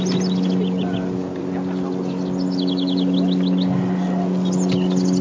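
A songbird singing a short rapid trill, repeated three times a couple of seconds apart, over a steady low hum.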